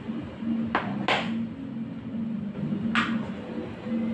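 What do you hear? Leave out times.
Pieces of ripe plantain dropped by hand into an empty glass blender jar, giving scattered knocks and clinks against the glass.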